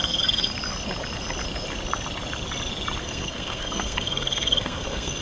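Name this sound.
insects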